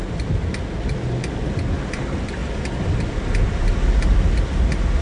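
Car cabin noise while driving in heavy rain: a low rumble of engine and tyres on the wet road, growing louder about four seconds in, with a light regular ticking about three times a second.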